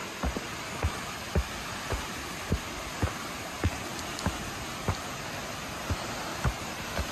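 Footsteps on a leaf-strewn dirt path, short knocks about twice a second, over the steady rush of Saruo Falls, a waterfall.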